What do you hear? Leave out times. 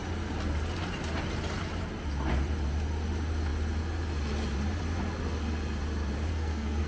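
Hyundai tracked excavator's diesel engine running steadily under load as it tears at a concrete building.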